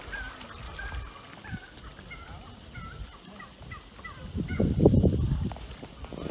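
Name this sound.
bird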